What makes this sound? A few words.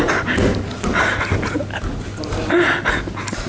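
human voice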